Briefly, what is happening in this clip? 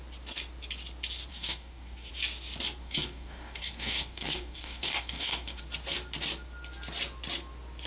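Stick of vine charcoal scraping across gesso-textured paper in short strokes, a quick irregular run of dry scratches.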